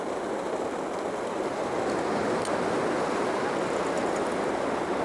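Sea surf washing steadily against the rocks, with one sharp click about halfway through.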